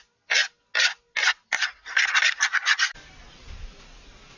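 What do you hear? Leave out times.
Metal spoon scraping and clinking against a ceramic plate in quick, irregular strokes while stirring a thick batter.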